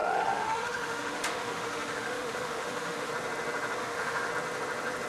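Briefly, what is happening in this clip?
Herminghausen SR-15 centerless grinder switched on.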